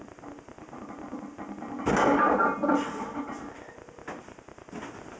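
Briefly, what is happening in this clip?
Heavily loaded barbell with iron plates (about 809 lb) coming down onto a wooden rack.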